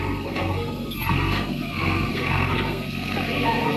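Diesel engine of a JCB backhoe loader running steadily with a low hum while it works on a demolished brick wall.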